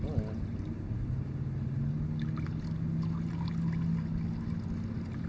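An engine running steadily with a low, even drone, and a thin stream of paint reducer trickling from a can into a bucket of mixed paint.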